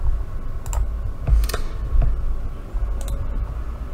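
A few faint, sharp computer mouse clicks, some in quick pairs, over a low room hum.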